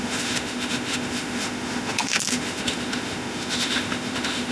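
Light metallic scraping and ticking as a Torx brake-disc retaining bolt is turned out of the wheel hub by hand, with a short sharp metallic clatter about two seconds in.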